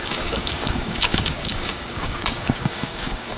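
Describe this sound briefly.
Footsteps on pavement with irregular clicks and jingling of duty-belt gear, picked up by a police body-worn camera while walking, over a steady high hiss.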